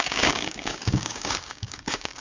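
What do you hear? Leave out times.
Foil trading-card pack wrappers being torn open and crinkled by hand, with irregular crackling and clicks.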